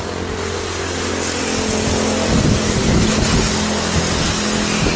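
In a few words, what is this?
wind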